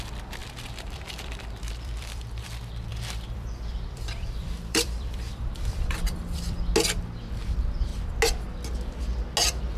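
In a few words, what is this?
dishes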